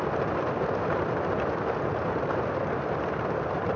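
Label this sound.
rain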